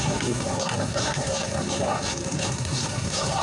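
A hand saw cutting through a cow's horn in short, quick repeated strokes, over many people talking and a steady low rumble.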